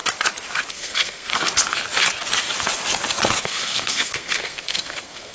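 Handling noise from a clear plastic sleeve and a blue plastic Blu-ray case: irregular crinkling rustles and small clicks that die away near the end.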